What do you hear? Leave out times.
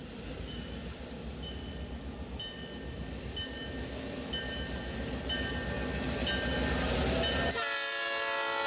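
Diesel locomotive approaching and passing, its engine rumble and wheel noise growing steadily louder, with a bell ringing at an even pace.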